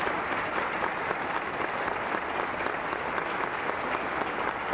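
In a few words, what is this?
crowd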